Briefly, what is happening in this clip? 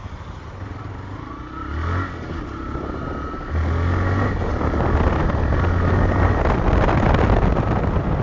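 TVS Raider 125 motorcycle's single-cylinder engine running under way.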